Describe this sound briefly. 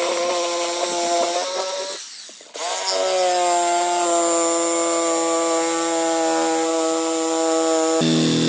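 Corded electric jigsaw cutting through a pine board. Its motor runs in four stretches with short pauses between them, and there is a sharp click in the third pause.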